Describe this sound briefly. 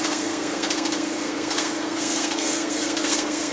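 A rag wet with WD-40 rubbed by hand along a metal lathe bed in repeated back-and-forth strokes, over a steady low hum.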